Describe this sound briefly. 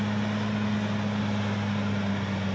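Caterpillar D6R XL bulldozer's diesel engine running steadily as the dozer pushes earth and brush with its blade.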